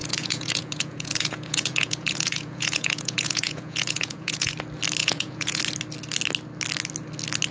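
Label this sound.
gum wrapper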